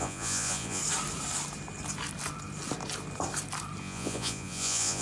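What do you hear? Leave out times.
Hands kneading soft, oiled maida dough in a stainless steel bowl.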